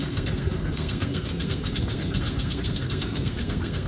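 Grooming scissors snipping dog hair in quick succession, about seven snips a second, over a low steady rumble.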